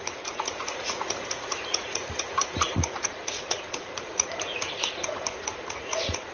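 Fork whisking beaten eggs in a glass bowl: a rapid, even clinking of the fork against the glass, about four or five strokes a second.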